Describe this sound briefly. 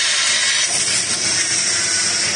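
A 6000 W fiber laser cutting machine cutting 16 mm carbon steel plate: a loud, steady hiss of the cutting gas jet blowing through the cut, over a faint machine hum.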